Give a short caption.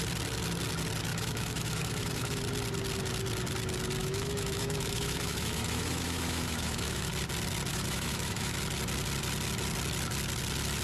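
Modified pulling tractor's engine running loudly at a steady idle close up.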